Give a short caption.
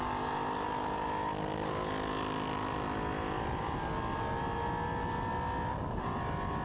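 Car engine heard from inside the car during a street drag race. It is held at raised revs with wavering pitch on the line.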